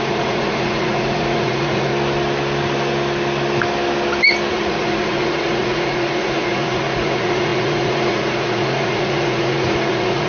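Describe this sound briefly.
Steady mechanical hum of several fixed low tones.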